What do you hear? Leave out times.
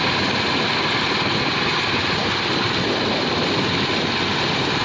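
Diesel power pack engine on a multi-axle hydraulic heavy-haul trailer running steadily as the loaded trailer creeps past.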